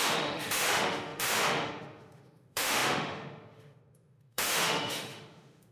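Pistol shots, five at uneven intervals, each fired in an indoor concrete range and trailing a long echo, with steel targets clanging as they are hit.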